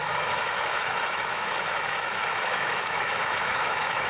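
Steady, even rushing noise with no voice in it, the sound of an audience applauding a speaker at a podium in a recorded speech.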